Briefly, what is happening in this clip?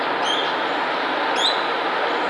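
Coconut lorikeet giving about four brief, sharp, high-pitched screeches.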